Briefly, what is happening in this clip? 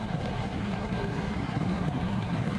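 A cage kart's small engine running steadily at low speed, heard from on board, its pitch wavering slightly without any hard revving.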